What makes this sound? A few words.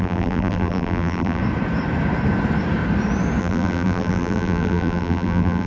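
train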